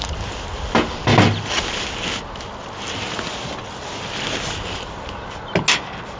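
Sharp plastic clicks and knocks as a 3D-printed cable cover is pressed into place on a window frame: a pair about one and a half seconds in, and another pair near the end, over a low steady background.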